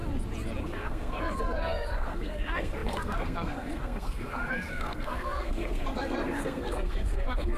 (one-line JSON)
{"title": "Düsseldorf, am Schürberg, Schlittenhang - düsseldorf, am schürberg, schlittenhang", "date": "2009-01-12 16:32:00", "description": "Ein Sonntag im Winter, mittags am prominenten Rodelhang der Region, grösseres Volksaufkommen am zentralen Abfahrtshügel\nsoundmap nrw - topographic field recordings, listen to the people", "latitude": "51.27", "longitude": "6.86", "altitude": "97", "timezone": "Europe/Berlin"}